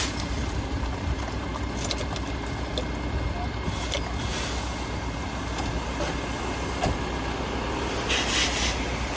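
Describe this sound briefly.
Fire truck's diesel engine running steadily at idle.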